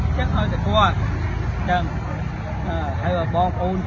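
A man talking in Khmer over a low, steady engine rumble from a nearby vehicle; the rumble is strongest in the first half second, then eases.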